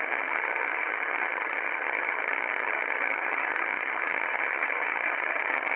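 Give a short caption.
Shortwave receiver in upper sideband on 4625 kHz giving steady static hiss, with the Russian military 'Buzzer' station (UVB-76) buzzing very faintly just above the noise floor.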